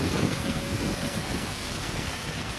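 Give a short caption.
Wind rushing over an action camera's microphone on a moving 2005 BMW K1200S, with the bike's inline-four engine running underneath.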